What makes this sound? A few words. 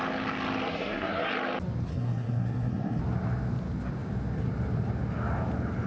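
propeller aircraft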